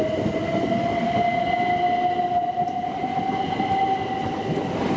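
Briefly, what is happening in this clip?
Southeastern Class 375 Electrostar electric multiple unit running through the station.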